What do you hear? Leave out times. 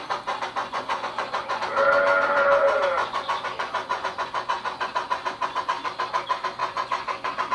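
Sound decoder in an 009 narrow-gauge model steam locomotive playing a steady run of quick, even chuffs through its small speaker.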